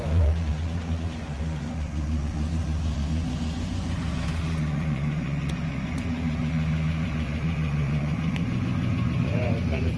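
1959 Plymouth Sport Fury's 318 V8 running steadily at idle as the car creeps forward out of the garage, freshly rebuilt with new mufflers.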